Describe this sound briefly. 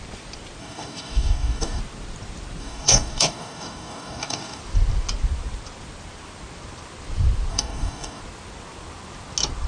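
Circlip pliers and a steel circlip clicking against the bore of a clutch master cylinder held in a bench vice while the circlip is worked into place.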